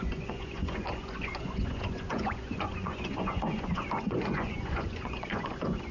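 Small waves lapping and splashing irregularly against a small boat's hull. A faint steady hum stops about two seconds in.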